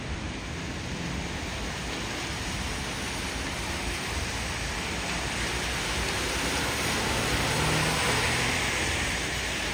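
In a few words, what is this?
rushing noise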